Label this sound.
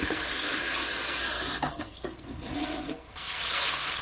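water tap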